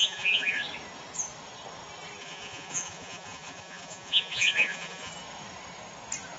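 Red-whiskered bulbuls singing: a short warbled phrase just after the start and another about four seconds in, with single sharp chirps in between.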